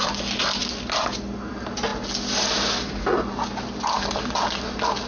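Kitchen scissors snipping through parchment paper, a quick irregular series of short sharp cuts with the paper crinkling between them.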